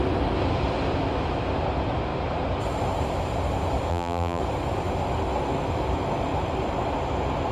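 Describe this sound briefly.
Fukuoka City Subway 1000-series train running through a tunnel, heard from inside the car: a steady rumble of wheels on rail and running gear.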